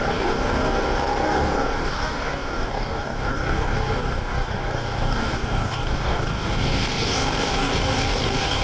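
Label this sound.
motorcycle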